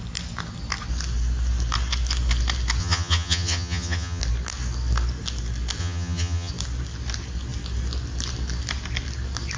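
Tip of a serrated knife chipping and scraping at an eggshell to open a hole in it: a run of small crisp clicks and crunches, with one sharper crack about four seconds in.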